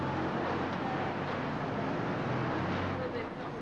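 Steady vehicle noise: an engine's low hum under a loud rushing sound, easing off near the end.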